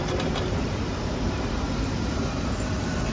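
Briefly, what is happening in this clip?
John Deere 75 P-Tier excavator's diesel engine running steadily under digging load.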